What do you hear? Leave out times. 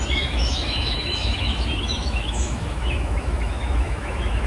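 Several songbirds chirping and trilling on and off, over a steady low rumble of outdoor background noise.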